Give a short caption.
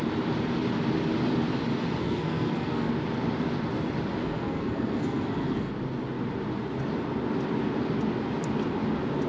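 Cabin sound of a BMW 220d xDrive Gran Coupe cruising on the motorway: steady tyre and wind noise under the low drone of its four-cylinder diesel. The drone shifts pitch in steps a few times.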